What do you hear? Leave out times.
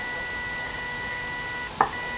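Small yellow DC gear motors of an Arduino robot car, driven through an H-bridge, give a steady high whine.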